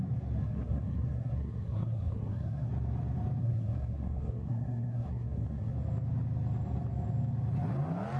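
Rock-crawler buggy's engine held at high revs under hard throttle as it climbs over boulders with its tires spinning. Near the end it revs up and back down once, then drops off throttle and goes quieter.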